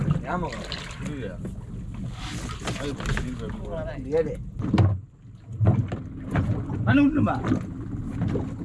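Men's voices talking on an open fishing boat at sea over a steady low rumble, with one sharp loud thump about halfway through.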